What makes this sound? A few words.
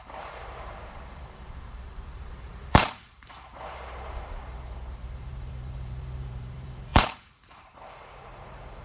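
pistol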